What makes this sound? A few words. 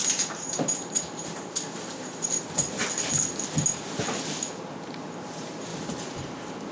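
dog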